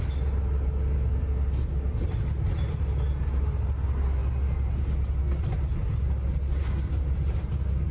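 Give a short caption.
Cabin sound of an Alexander Dennis Enviro400 MMC (E40D) diesel double-decker bus on the move: a steady, loud low rumble of engine and road.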